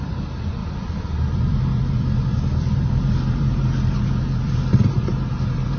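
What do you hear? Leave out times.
Ford Mustang's engine droning steadily at low speed, heard from inside the cabin with road noise.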